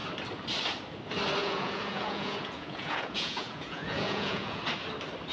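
Automatic flatbed screen-printing machine running: a steady mechanical din, with a louder rushing burst about every two and a half seconds as the machine cycles its screens.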